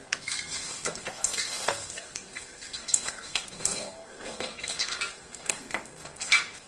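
A plastic spoon stirring and scraping in a small ceramic bowl, clicking irregularly against its sides, as fish sauce is mixed into lime juice.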